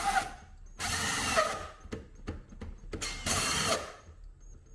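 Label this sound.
power drill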